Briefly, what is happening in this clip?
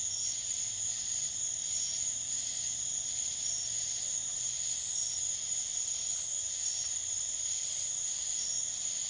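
Night insect chorus of crickets.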